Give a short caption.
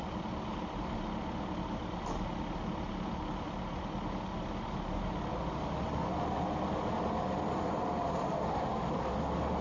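Diesel engines and hydraulics of a Cat mini excavator and a Kubota compact track loader running steadily during digging.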